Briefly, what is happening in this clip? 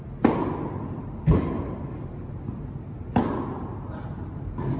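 Tennis rally.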